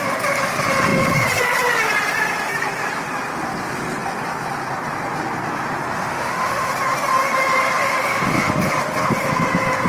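Electric motor and propeller of a small home-built RC catamaran whining as the boat speeds across the water; the whine bends in pitch and fades about three seconds in, then comes back steady about halfway through. Gusts of wind buffet the microphone a second in and again near the end.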